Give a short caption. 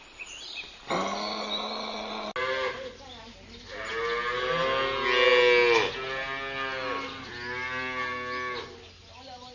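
A run of animal calls.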